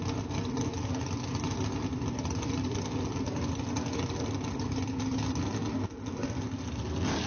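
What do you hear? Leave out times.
Pro Stock Chevrolet Camaro's 500-cubic-inch naturally aspirated V8 running at the starting line, a loud, steady idle.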